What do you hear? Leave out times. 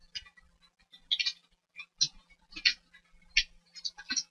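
Computer keyboard being typed on at about 80 words a minute.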